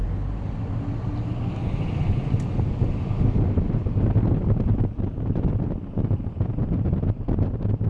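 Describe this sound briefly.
Wind buffeting the microphone over the low rumble of a car driving along.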